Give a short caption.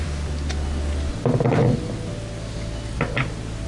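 Handling noise: scattered clicks and knocks.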